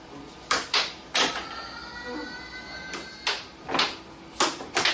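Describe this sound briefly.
Air hockey being played: plastic mallets hitting the puck and the puck cracking off the table's rails, an irregular run of sharp clacks, some much louder than others. A steady hum runs underneath.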